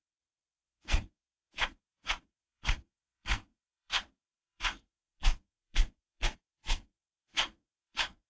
swooshes and swishes
me swinging various objects in front of my microphone to get loud swooshes. recorded at my desk, slightly edited to remove background noise
foley, swish, swoosh, swooshes, weapon, woosh